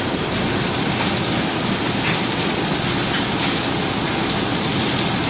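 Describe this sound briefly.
Steady running noise of a ship's laundry room: banks of washing machines and tumble dryers working, with a few faint clicks.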